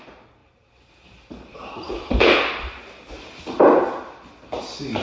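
Two sharp thumps about a second and a half apart, each ringing briefly, followed by a couple of softer knocks near the end.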